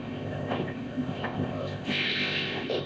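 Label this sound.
train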